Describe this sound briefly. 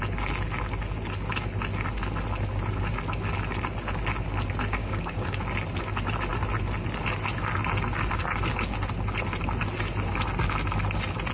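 Broth simmering in a pan of pork and vegetables, a steady crackling bubble over a low hum.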